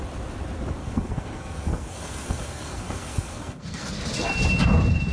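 Storm wind buffeting the microphone on a ship's deck over the rush of a heavy sea. After a break about three and a half seconds in, the gusts grow louder and a thin steady high whistle joins in.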